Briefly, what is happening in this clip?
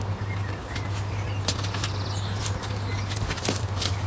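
Footsteps in flip-flops, and scattered clicks and knocks as a car bonnet is released and lifted.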